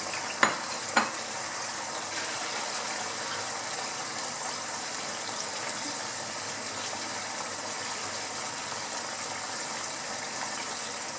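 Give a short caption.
Chicken pieces frying in hot oil in a nonstick wok: a steady sizzle.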